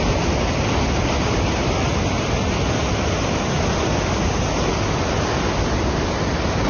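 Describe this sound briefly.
Steady rush of large volumes of water pouring out of pump delivery pipes into a concrete outfall channel, from pumps run on trial at a lift-irrigation pump house.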